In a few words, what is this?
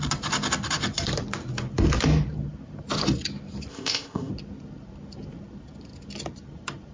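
hacksaw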